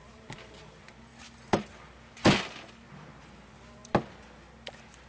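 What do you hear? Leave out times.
Meat cleaver chopping a whole raw chicken into pieces on a round wooden chopping board: sharp, separate chops in irregular runs of several, with short pauses between the runs.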